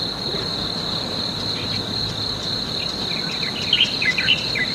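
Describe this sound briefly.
Insects trilling in one steady, high-pitched, finely pulsing drone.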